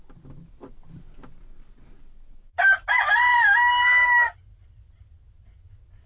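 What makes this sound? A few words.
rooster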